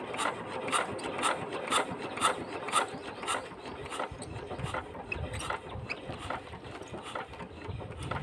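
VST Shakti 130 DI power tiller's single-cylinder diesel engine being hand-cranked, turning over freely with a regular clack about twice a second that weakens in the second half. It does not fire, and the injector nozzle's knock is absent.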